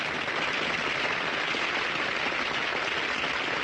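Audience applauding steadily, a dense even crackle of many hands clapping.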